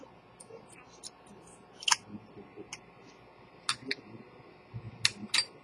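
Light, irregular clicks and taps from a stainless-steel watch case being handled and turned on a workbench. The sharpest come about two seconds in and again three times in the last two seconds.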